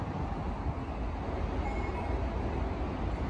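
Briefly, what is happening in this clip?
JR East 209 series 500 electric commuter train pulling into the platform and drawing to a stop: a steady low rumble of the train rolling on the rails.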